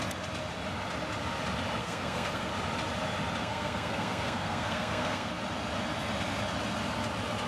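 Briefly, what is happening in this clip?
Claas Jaguar 970 forage harvester chopping maize: its MAN V8 engine and chopper running steadily under load, a constant drone with held humming tones. It grows slowly louder as the machine comes closer.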